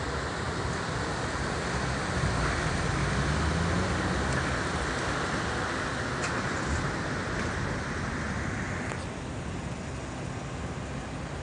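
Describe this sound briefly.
Car traffic on a rain-flooded street, with engines running and tyres swishing through water on the road.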